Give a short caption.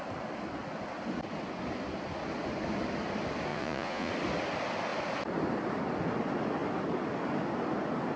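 Sea surf washing and breaking over a rocky shore, a steady rushing noise with some wind on the microphone.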